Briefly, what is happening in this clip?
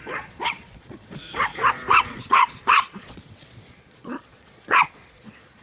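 Zwartbles sheep bleating as the flock bunches at a gate.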